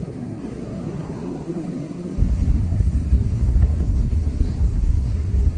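Wind rumbling on the microphone, jumping suddenly louder about two seconds in as a stronger gust hits. A few short high bird chirps come through over it in the second half.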